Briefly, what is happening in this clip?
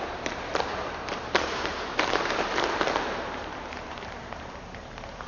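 Sharp clacks and hissing bursts of clapping and shoe stamps from folk dancers on a hard floor, coming in waves.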